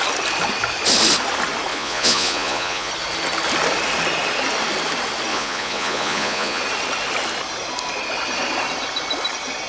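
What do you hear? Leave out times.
Shallow river flowing over rocks: a steady trickling and babbling of water.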